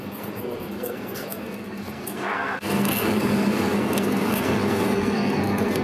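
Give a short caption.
A chef's knife knocks and clicks against a whole sea bass and a plastic cutting board as the fish is cut open and cleaned, over a steady kitchen hum.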